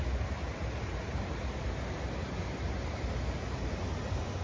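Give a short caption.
Rushing mountain creek running over rocks: a steady, full wash of water noise with a deep low rumble under it.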